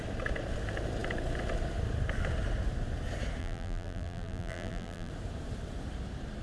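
Motorcycle riding through city traffic: steady low engine and road noise with no sudden events.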